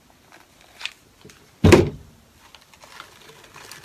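A single loud thump on the craft table about two seconds in, with a short ring after it. Around it come faint small clicks and soft rustling as the wreath's artificial greenery is handled.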